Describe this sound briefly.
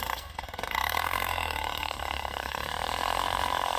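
Snowbike (a pit bike with a Snowmot track kit) engine revving as it rides through snow, its pitch rising and falling with the throttle.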